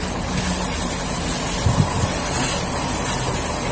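Water boiling hard in a cooking pot with chopped melinjo skins in it: a steady, even bubbling, with a light knock about two seconds in.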